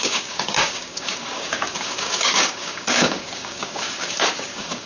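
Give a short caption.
Cardboard box and its packaging being handled: flaps pulled open and folded, with irregular rustles, scrapes and knocks of cardboard.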